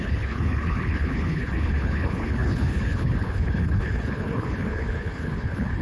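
Tokaido Shinkansen bullet train passing close below at speed: a loud, steady rush of air and rolling wheels that begins to fade near the end as the last cars go by.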